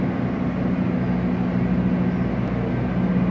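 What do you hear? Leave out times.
Large truck-mounted mobile crane's diesel engine running steadily.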